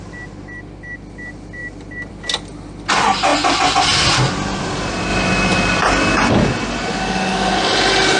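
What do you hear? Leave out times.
A car's warning chime beeps steadily with the engine off.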